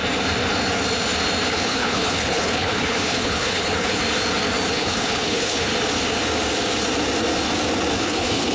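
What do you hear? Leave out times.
Boeing 737 twin jet engines running at low taxi thrust, a steady whine over a rumble.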